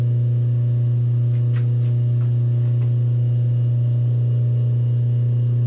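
Steady low electric hum of the Bridgeport milling machine's motor running, with a few light clicks about two seconds in.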